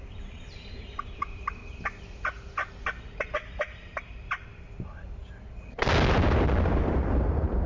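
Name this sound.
turkey, shotgun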